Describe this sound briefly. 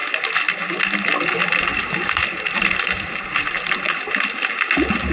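Underwater ambience recorded through a camera housing: a dense, steady crackle of many small clicks.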